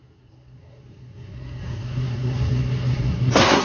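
A single pistol shot on an indoor range, sharp and loud, about three and a half seconds in. Before it, a steady low hum and rushing noise swell for about two seconds.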